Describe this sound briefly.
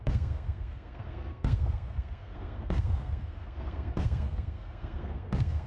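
Aerial firework shells going off one after another.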